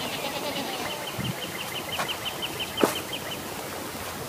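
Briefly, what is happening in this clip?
A faint bird trill.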